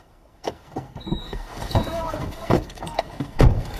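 Thumps and knocks of a physical scuffle inside a car cabin, heard through a dashcam, with the two loudest heavy thumps a little before three seconds in and just before the end. A brief shout or cry comes between them.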